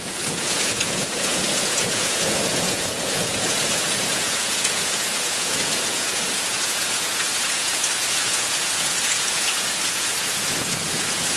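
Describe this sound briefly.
Heavy rain pouring steadily in a severe thunderstorm.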